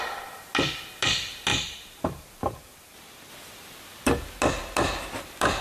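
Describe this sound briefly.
Hammer driving nails into wooden boards of a log cabin.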